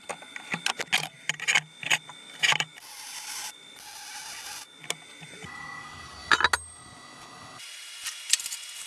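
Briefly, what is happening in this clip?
MIG welder laying a series of short tack welds on steel tubing.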